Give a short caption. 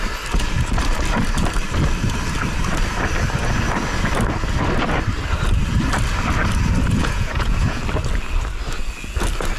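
Mountain bike descending a loose, rocky dirt trail: tyres rolling over dirt and rock with a steady rumble, the bike rattling with many sharp clicks and knocks, and wind on the microphone.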